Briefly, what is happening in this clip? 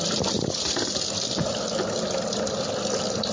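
Steady rush of rain and water splashing down on a person bathing in it.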